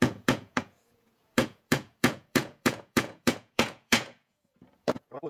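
Hammer driving small nails into thin pallet-wood slats: four quick blows, a short pause, then a steady run of about nine blows at roughly three a second, and one last blow near the end.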